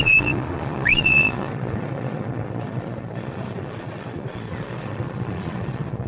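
A person whistling two short notes, each sliding quickly up and then held, in the first second and a half. After that there is only a steady, even background hiss and street hum.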